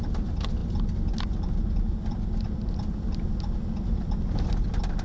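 Strong wind from the dust-laden gustnado rumbling steadily, with scattered sharp ticks and clicks through it.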